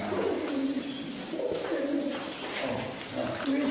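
Pigeons cooing in a series of low, gliding calls, with indistinct voices mixed in.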